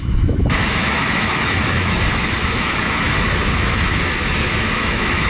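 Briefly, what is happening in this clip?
Strong mountain wind buffeting the microphone in gusts, a low rumbling noise.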